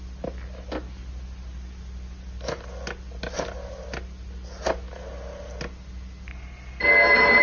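Telephone being dialled: a series of faint clicks from the handset and dial. About six and a half seconds in, a telephone bell starts ringing loudly.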